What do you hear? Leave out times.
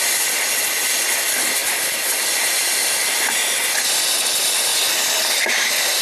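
A pen-type rust-cleaning tool working rust off the steel carrying handle of an old machine-gun drum magazine: a steady hiss, broken by a few sharp clicks.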